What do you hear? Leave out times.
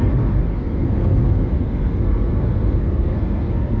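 Steady low rumble of tyre and wind noise inside a Toyota Prius's cabin while driving.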